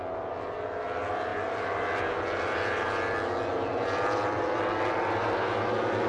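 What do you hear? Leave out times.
Several MotoGP racing motorcycles' 1000 cc four-cylinder engines screaming at high revs as the pack races past.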